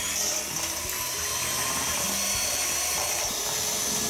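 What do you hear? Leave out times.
Electric hand mixer running steadily, its beaters whipping eggs, water and oil in a stainless steel bowl into a foam.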